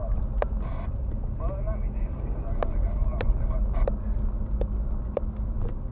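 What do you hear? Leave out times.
Inside a car driving slowly over a rough dirt road: a steady low rumble of engine and road.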